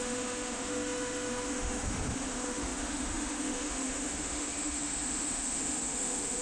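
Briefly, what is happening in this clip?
5XZC mung bean cleaning machine running.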